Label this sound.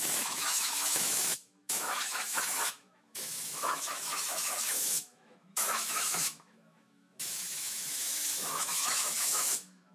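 air blow gun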